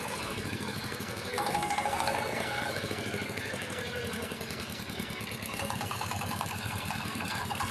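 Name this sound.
diesel engine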